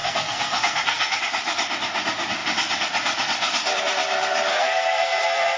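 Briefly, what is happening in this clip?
Double-headed K-37 and K-36 Mikado narrow-gauge steam locomotives working hard upgrade, their exhaust and steam making a steady rushing noise.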